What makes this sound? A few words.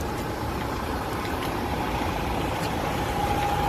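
truck engine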